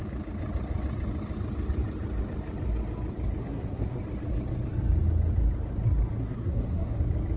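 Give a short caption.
A steady vehicle engine hum, with uneven low rumbling that swells a few times, like wind on the microphone.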